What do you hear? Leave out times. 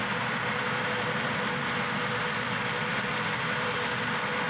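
John Deere 8000R-series tractor's diesel engine and the Amadas peanut combine it pulls, running steadily at work in the field, with a constant whine over a dense mechanical drone.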